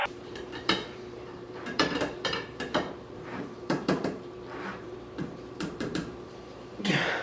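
A sword blade clinking, tapping and scraping against a pickle jar's metal lid and glass: a string of sharp clicks and knocks, irregularly spaced, with a longer scrape about six and a half seconds in.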